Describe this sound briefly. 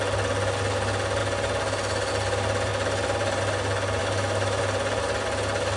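Home-movie film projector running: a steady mechanical whir with a low hum and a rapid, even chatter from the film mechanism.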